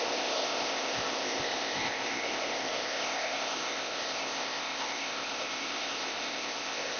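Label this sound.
rushing noise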